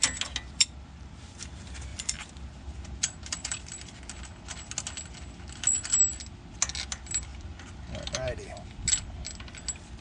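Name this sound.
hand tools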